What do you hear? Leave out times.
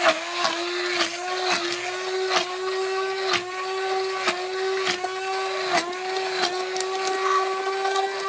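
Handheld Oster immersion blender running steadily as it purées cooked acorn squash in stock into soup, with many short clicks over the motor's hum.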